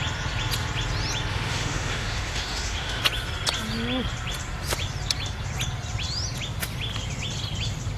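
Birds calling outdoors: one bird repeats a short high chirp about twice a second, with a few rising whistles from others, over a low steady background rumble. A few sharp clicks and one short low call about three and a half seconds in are heard among them.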